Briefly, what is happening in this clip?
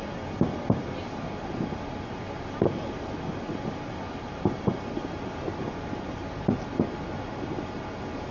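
Aerial fireworks bursting.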